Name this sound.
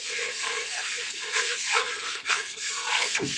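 scrubbing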